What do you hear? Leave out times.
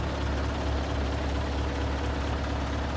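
Scania R142H truck's 14-litre V8 diesel idling steadily.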